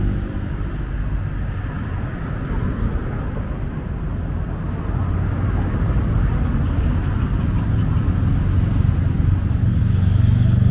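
Street traffic noise: a steady hum of passing cars and engines, with an engine growing louder near the end.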